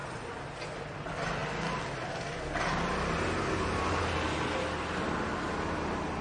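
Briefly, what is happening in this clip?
A small hatchback car drives slowly past close by on a cobbled street, engine and tyres running.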